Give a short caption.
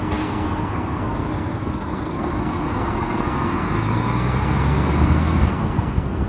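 Boeing 747-400 freighter's four jet engines running at taxi power: a steady rumble with a high whine.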